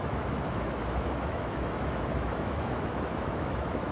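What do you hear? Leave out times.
Mountain stream water rushing over rocks: a steady, even rush with no changes.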